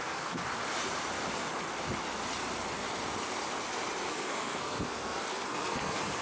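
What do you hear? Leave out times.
A 1991 Century Mustang speedboat running past close by: a steady rush of motor and churning wake water, with wind bumping the microphone in a few short thumps.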